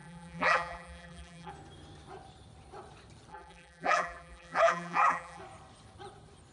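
A dog barking: five sharp barks, about a second apart at first and then in a quick pair about four to five seconds in, with fainter short sounds between them.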